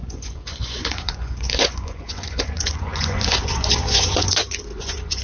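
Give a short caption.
Plastic courier mailer and packing tape being cut with scissors and torn open by hand: irregular crinkling and tearing of plastic with sharp snips and clicks.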